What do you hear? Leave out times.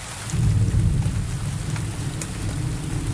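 Thunderstorm: steady rain with two rolls of deep thunder.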